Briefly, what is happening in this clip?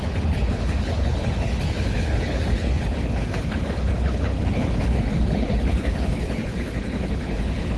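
A long CN freight train's cars rolling past at speed, steel wheels running on the rails with a steady heavy rumble and rhythmic clatter.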